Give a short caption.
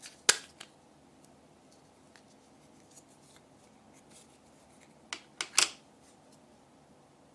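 Snap-on plastic lid of a small Barrel O Slime barrel prised off: a run of sharp plastic clicks ending in one loud snap.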